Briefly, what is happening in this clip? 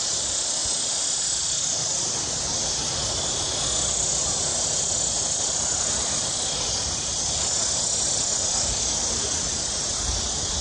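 Steady chorus of insects, a continuous high-pitched trilling.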